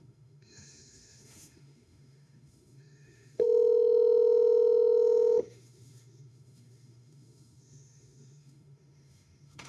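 Telephone ringback tone heard through a phone's speaker: one steady ring lasting about two seconds, a little under three and a half seconds in, as an outgoing call rings at the other end.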